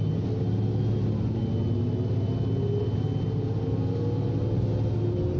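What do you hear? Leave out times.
A New Flyer D40LF diesel transit bus engine idling steadily, heard from inside the cabin.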